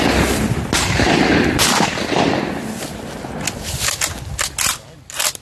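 Shotgun shots, sharp reports with a trailing echo: one about a second in and the loudest just under two seconds in. Several quicker, quieter cracks follow between about four and five and a half seconds.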